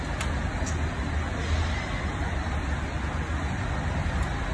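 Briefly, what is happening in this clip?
Steady low rumble of parking-garage background noise.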